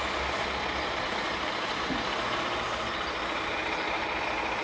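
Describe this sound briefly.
Rear-loader garbage truck working its packer.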